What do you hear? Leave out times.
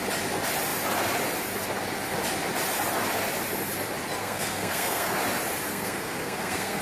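Automatic cartoning machine running while it packs dishwasher tablets into cartons: a loud, steady mechanical clatter of conveyors and carton-handling arms under a constant hum.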